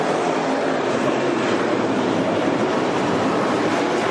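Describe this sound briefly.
Several dirt-track modified race cars' V8 engines running hard at racing speed, a steady loud blend of engines rising and falling in pitch as cars pass.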